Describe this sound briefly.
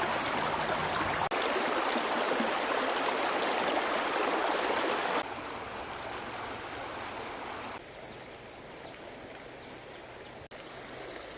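Shallow river water running and burbling over stones, louder and softer from shot to shot.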